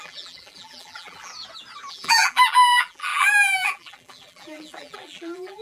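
A rooster crows once, about two seconds in: a loud, high call in three quick parts lasting about a second and a half. Hens cluck softly around it.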